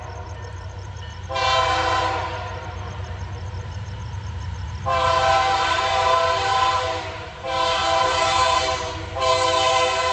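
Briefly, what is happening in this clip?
Diesel locomotive horn blowing a series of long and short blasts for a grade crossing, over the low drone of the locomotives' engines. Between blasts a crossing bell rings.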